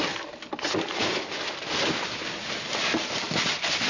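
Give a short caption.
Clear plastic trash bags crinkling and rustling as a gloved hand grabs and shifts them in a dumpster, with irregular knocks from cardboard boxes and other trash being moved.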